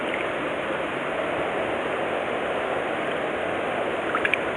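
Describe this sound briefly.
Stream water running steadily.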